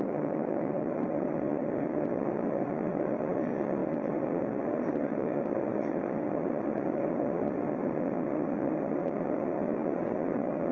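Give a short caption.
Steady rushing cabin noise of an Airbus A330 in flight on its descent to land: airflow and engine noise heard from a window seat, constant throughout.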